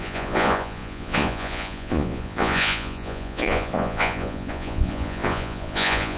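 Kitchen cabinet doors and items being handled on the counter: a string of separate knocks and clacks, about one every second.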